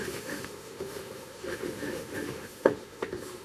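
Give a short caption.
A spoon stirring and scraping through thick potato curry in a hot metal pot, with a hiss under it and a few sharp knocks against the pot.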